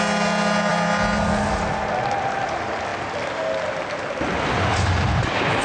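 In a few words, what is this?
goal horn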